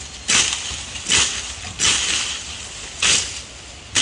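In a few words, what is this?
footsteps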